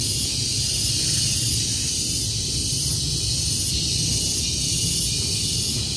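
Steady, high-pitched drone of insects, its top swelling in even pulses about one and a half times a second, over a low background rumble.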